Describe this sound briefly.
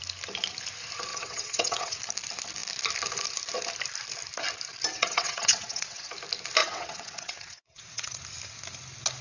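Whole boiled eggs frying in hot oil in a nonstick pan: the oil sizzles and crackles steadily while the eggs are turned over.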